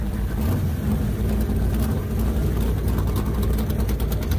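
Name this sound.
engine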